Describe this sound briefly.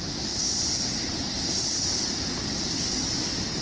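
Steady rushing roar of Jang Waterfall (Nuranang Falls), a tall waterfall heard through its drifting spray.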